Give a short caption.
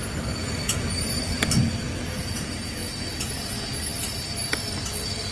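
Class 86 electric locomotive running slowly along the platform: sharp clicks of wheels over the rail and high-pitched wheel squeal.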